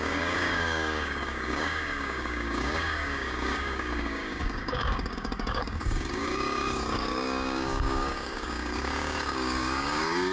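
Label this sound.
motorcycle engine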